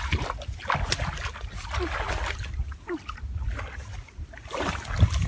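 Shallow muddy paddy water splashing and sloshing irregularly as bare feet wade through it and hands grope in it.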